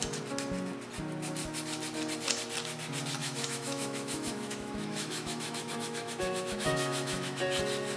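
Sandpaper rubbed by hand in quick back-and-forth strokes over the bocote wood handle of a full-tang knife.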